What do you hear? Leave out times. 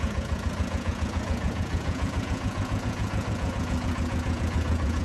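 Single-cylinder diesel engine of a công nông three-wheeled farm truck running steadily under a brick load at low speed as it is manoeuvred, with a rapid, even firing beat.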